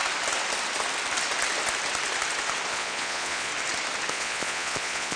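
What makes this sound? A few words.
applause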